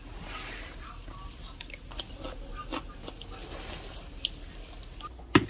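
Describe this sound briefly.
Metal chopsticks and a spoon clink against a ceramic bowl while tofu and broccoli are mixed and eaten.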